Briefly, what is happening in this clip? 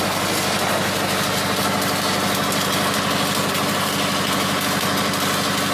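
Electric arc welding on a steel pipe repair sleeve: the arc crackles and sputters continuously over a steady low hum of an engine running.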